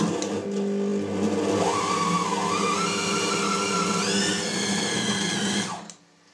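Tabletop bowl cutter (кутер) running, its motor spinning the knives through chilled salted minced meat for boiled sausage. It starts just after the beginning with a steady motor whine that steps up in pitch partway through, and it is switched off abruptly about six seconds in.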